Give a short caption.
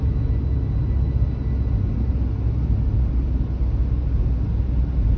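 Steady low rumble of a car's engine and tyres, heard from inside the moving car's cabin.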